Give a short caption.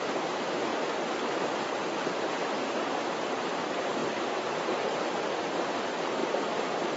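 Shallow rocky stream flowing over stones: a steady, even rush of running water.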